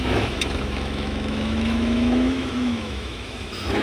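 Car engine and road rumble heard from inside the moving car's cabin, a steady hum whose pitch rises a little about two seconds in and falls back. Near the end it drops away briefly and a short knock is heard.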